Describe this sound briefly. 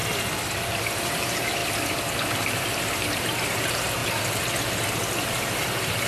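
Water pouring and trickling steadily into a live seafood display tank from its circulation outlet pipe, over a steady low hum.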